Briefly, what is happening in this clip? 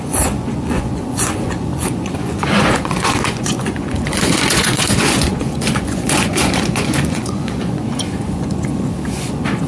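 Someone chewing and crunching a Lay's Layers Three Cheese chip: faint, irregular crunches in short clusters with quiet gaps between.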